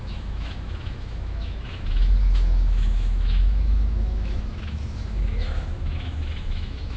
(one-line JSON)
{"title": "三層福安宮, 大溪區 - In the square of the temple", "date": "2017-08-09 16:26:00", "description": "In the square of the temple, Quiet little village, birds sound", "latitude": "24.86", "longitude": "121.30", "altitude": "214", "timezone": "Asia/Taipei"}